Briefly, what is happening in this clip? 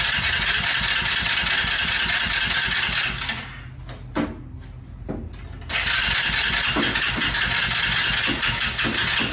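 A small go-kart engine being cranked by its electric starter in two long spells, a fast, even mechanical whirring, with a pause and a single knock between them. The engine never fires: it has no spark, because its ignition coil is unplugged.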